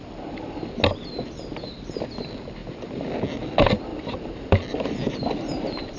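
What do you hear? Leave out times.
Honda dirt bike with its engine off being handled over rough forest ground: a low rustle and scrape with four sharp knocks.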